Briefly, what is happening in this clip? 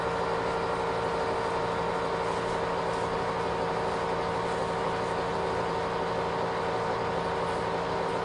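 Metal lathe running steadily at 300 rpm with an even gear hum holding several constant tones, while a parting blade slowly feeds into a 12 mm bar.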